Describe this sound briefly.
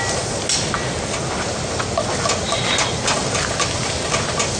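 Sausage sizzling in a skillet on a camp stove, with a spatula scraping and tapping the pan in frequent sharp clicks as it is stirred.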